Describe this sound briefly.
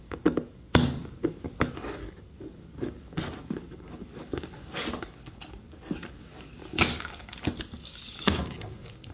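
Hands handling a cardboard product box: turning it over, setting it on a table and picking at the lid flap with a fingernail, giving irregular scrapes, taps and thunks of cardboard.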